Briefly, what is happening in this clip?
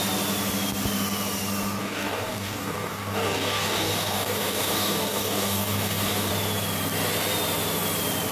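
Electric-motor-driven screw press for ginger juice running steadily with a low motor hum.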